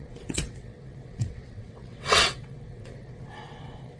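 Small handling clicks and taps of metal tools and parts on an opened iPhone X's frame: a sharp click about half a second in and a duller tap a second later. About two seconds in comes the loudest sound, a short breathy hiss.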